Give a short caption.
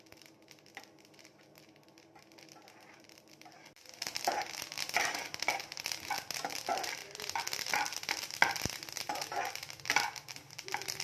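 White sesame seeds dry-roasting in a steel pan on a low flame, stirred with a steel spoon.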